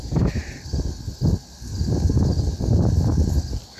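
Irregular low rumbling of wind buffeting a phone microphone outdoors, with a few soft handling bumps as the phone is moved.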